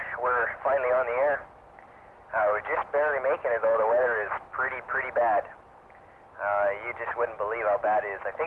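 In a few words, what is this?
radio repeater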